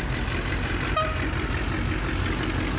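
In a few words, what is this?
train horn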